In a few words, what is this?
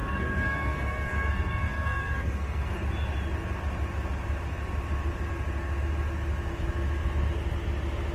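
freight train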